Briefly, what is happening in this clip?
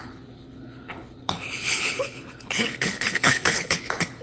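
Sharp clicks and taps of a putter striking golf balls on a putting mat.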